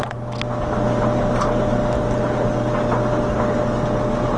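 A few sharp plastic clicks about a quarter second in as the timer knob is pulled off a GE Spacemaker dryer's control panel, over a steady low hum.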